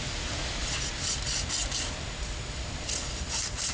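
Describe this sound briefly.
Fingers twisting the metal shaft and balsa blade parts of a hand-built rubber-powered model helicopter.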